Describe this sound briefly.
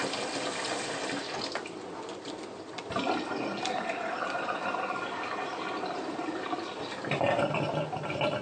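Kitchen tap running a thin stream of water into a stainless steel sink.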